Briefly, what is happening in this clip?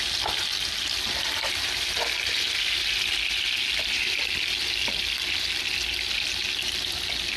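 Tuna steaks searing in hot oil in a frying pan: a steady sizzling hiss with occasional small pops and clicks.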